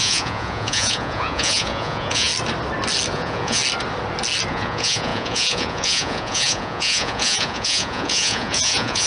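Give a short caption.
Ratchet wrench worked in short strokes.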